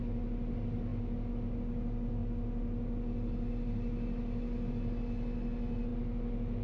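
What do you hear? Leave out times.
Sawmill saw line running.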